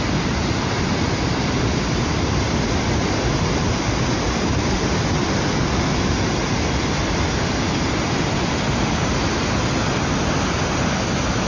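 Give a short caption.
Heavy flow of water pouring over the New Croton Dam's stepped spillway, a steady rushing roar of falling white water.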